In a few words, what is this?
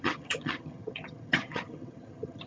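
eating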